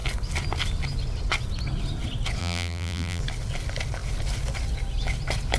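Close-up eating sounds: an irregular run of small wet clicks and smacks as a man chews natto taken up with chopsticks.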